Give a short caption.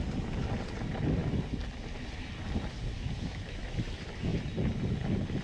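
Wind rushing over an action camera's microphone while a mountain bike rides fast down a dirt forest trail, with tyre noise and the rattle of the bike over bumps.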